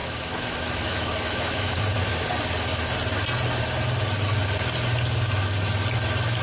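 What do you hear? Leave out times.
Potato cheese balls deep-frying in hot oil.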